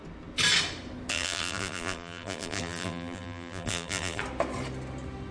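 Metal kitchen utensils clanking and clinking: a steel strainer and a ladle being handled and set down on a wooden cutting board. There is one loud clank about half a second in, then several groups of lighter clinks.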